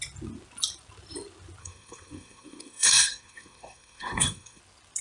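Metal spoon clinking against a china plate: one sharp clink about three seconds in, then a softer knock just over a second later as the plate is handled.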